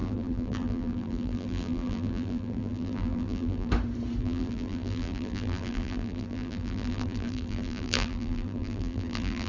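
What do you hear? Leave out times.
Kitchen handling sounds: scattered light knocks and clicks and some brief rustling as things are picked up and set down.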